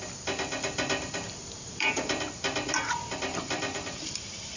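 A metal kitchen utensil clinking and scraping against a stainless steel bowl as perilla leaves are stirred in hot water, with a few sharp clinks about two, three and four seconds in. A steady high insect drone runs underneath.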